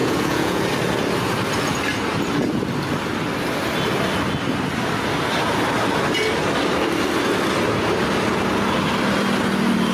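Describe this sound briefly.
Busy road traffic: a steady wash of passing cars and motorbikes.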